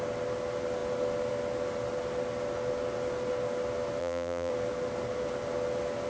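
A steady hum holding two close, unchanging tones, with faint hiss underneath.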